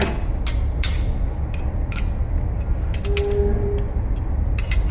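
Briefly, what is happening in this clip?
Copper-pipe flaring tool being handled and clamped by hand: scattered metal clicks and clinks from the flaring bar.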